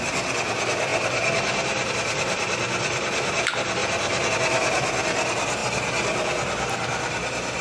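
Metal lathe running steadily, turning a wooden drum part, with one sharp click a little under three and a half seconds in.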